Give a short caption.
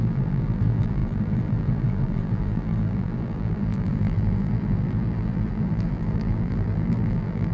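Steady in-cabin road noise of a car driving at an even speed: a low, unbroken rumble of engine and tyres.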